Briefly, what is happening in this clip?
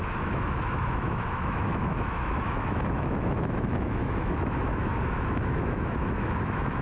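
Steady loud wind rush on a GoPro's microphone while riding an electric scooter at speed, with road noise underneath and no breaks.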